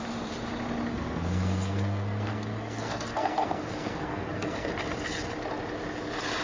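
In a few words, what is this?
fire truck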